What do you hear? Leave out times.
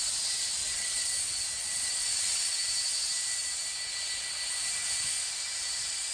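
Boeing 757 freighter's jet engines at taxi idle, close by: a steady loud rush of engine noise with high, steady whining tones.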